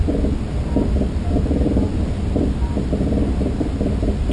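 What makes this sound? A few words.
rumble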